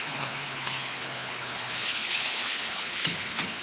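Steady hiss of workshop noise around a uPVC window welding machine, with a low hum in the first second or so and a brief louder rush of hiss about two seconds in. Near the end, a few sharp clicks as PVC profile pieces are handled and set into the machine's clamping fixture.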